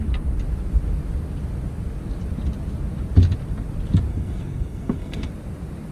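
Scattered clicks and knocks of a fishing rod and baitcasting reel being worked by hand, the loudest knock about three seconds in, over a steady low rumble.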